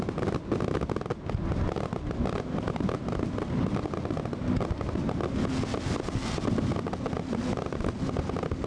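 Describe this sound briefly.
Fireworks display: a dense, unbroken barrage of shells bursting and crackling.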